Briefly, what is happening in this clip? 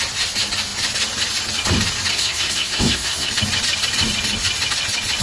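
Steady hissing from the gas stove, where a chapati cooks on a tawa beside a pressure cooker.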